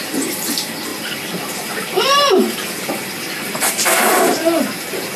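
A boy's short pitched vocal groan about two seconds in, then a brief rush of running water from a tap, and a sharp click near the end.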